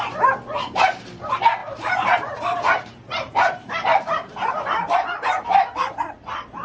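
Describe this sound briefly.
Several dogs barking and yipping without letup.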